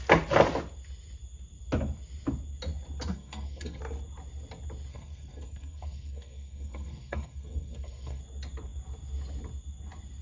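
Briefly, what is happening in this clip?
Metal clanks and knocks of a wheel hub being handled at a bench vise and set down on a steel tool-cabinet top.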